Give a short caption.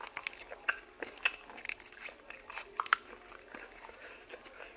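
A person chewing boiled apple snail meat close to the microphone, with sharp mouth clicks coming in two bouts.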